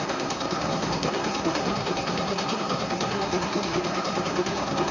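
CNY E960 computerised sewing and embroidery machine sewing a buttonhole stitch: rapid, even needle strokes over a steady motor whine.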